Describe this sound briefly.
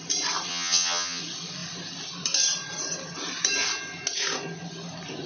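Metal spatula stirring vegetables in a metal wok (kadai).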